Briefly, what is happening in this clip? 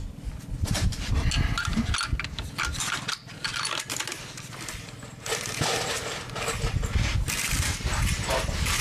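Handling noise from a Savage 111 bolt-action rifle between shots: irregular clicks and light metallic rattles over a steady low rumble.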